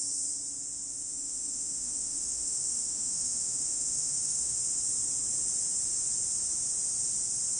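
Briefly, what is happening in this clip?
Steady, high-pitched chorus of insects, a continuous even buzz that does not vary.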